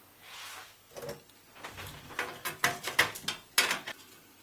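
A run of irregular clicks and light knocks as a circuit board and its metal bracket are handled and worked loose inside a Kenwood stereo receiver's sheet-metal chassis.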